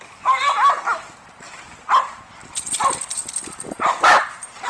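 Dogs at play vocalizing: a wavering, whine-like call about half a second in, then several short barks over the next few seconds.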